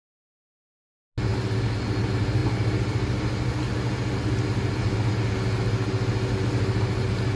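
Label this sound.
appliance hum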